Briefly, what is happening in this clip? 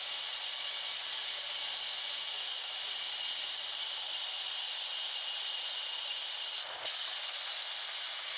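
Sawmill band saw running and cutting wood as planks are fed through it by hand: a loud, steady, high-pitched whine and hiss of blade on timber.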